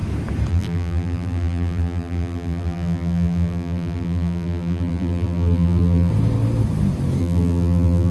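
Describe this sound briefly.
A motor vehicle's engine accelerating.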